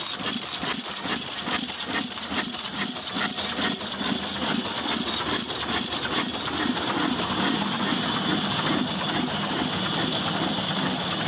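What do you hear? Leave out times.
Old stationary diesel engine with a large flywheel running steadily, a regular repeating beat with mechanical rattle, belt-driving a grinding mill.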